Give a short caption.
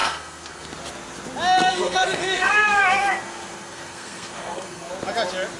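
A bat hitting a slowpitch softball.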